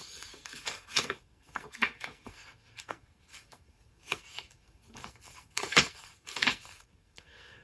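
Pages of a small paperback book being leafed through: faint, scattered paper flicks and rustles, with a couple of sharper flicks about six seconds in.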